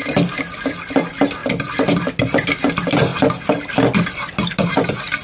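A metal fork stirring a wet baking-soda and soap paste in a ceramic bowl, clinking and scraping against the bowl in quick repeated strokes.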